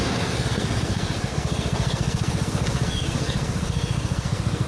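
A small engine running steadily, heard as an even, rapid low pulsing, with a few faint bird chirps over it.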